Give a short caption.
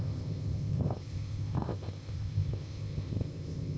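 Steady low rumble of farm machinery running: the KC Bruiser 1250 roller mill driven by a JCB Fastrac tractor, with a few short rustles of rolled grain sifting through a hand.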